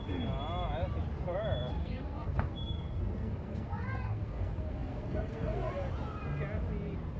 neoscenes: back to Courthouse Square